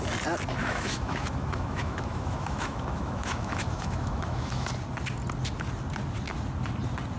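Footsteps on asphalt: a toddler's small, uneven steps in sneakers and an adult walking alongside, heard as irregular light taps and scuffs.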